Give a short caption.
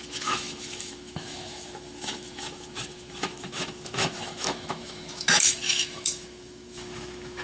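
Metal clinks and scrapes as a screwdriver, loose screws and an oven's sheet-metal bake-element housing are handled on a tile floor.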